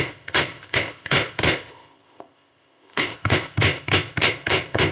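Electric staple gun firing staples into carpet underpad in quick succession, about three sharp shots a second. The shots come in two runs with a pause of about a second between them, and a low electric hum sits under each run.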